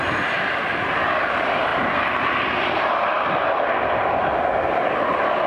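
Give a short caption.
McDonnell Douglas MD-80 airliner's rear-mounted Pratt & Whitney JT8D turbofans at takeoff thrust, a steady jet roar as the plane rolls down the runway.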